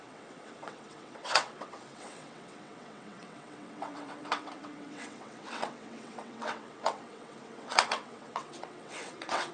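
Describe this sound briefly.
Plastic pieces of a Dog Brick interactive puzzle toy clicking and knocking as a dog works them to get at the treats: irregular taps.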